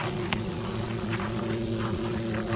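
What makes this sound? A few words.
dog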